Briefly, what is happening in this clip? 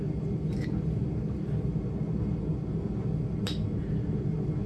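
Flakes snapping off the edge of a raw flint point under a hand-held pressure flaker.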